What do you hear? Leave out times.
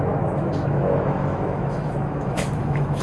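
A steady low hum.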